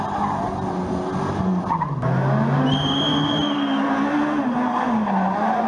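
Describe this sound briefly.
Classic Lada rally car's four-cylinder engine revved hard, its pitch climbing and dropping again and again through gear changes as it accelerates and slides through corners, with tyres skidding on the asphalt.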